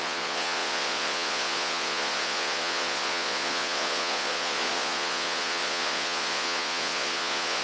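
Heavy rain falling steadily, a loud, even rush of water with no breaks.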